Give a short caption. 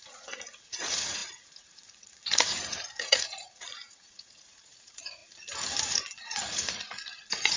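Oil sizzling steadily in a frying pan as batter is spooned into tomato rings frying in it.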